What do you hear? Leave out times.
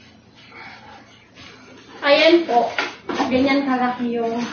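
Cardboard box and plastic bubble wrap being handled as a boxed speaker is pulled out: scattered rustles, scrapes and knocks.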